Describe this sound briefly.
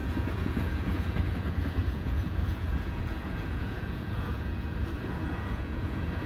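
Freight cars of a CN train rolling past close by, with a CPKC auto-rack train passing on the far track: the steady noise of steel wheels running on rail.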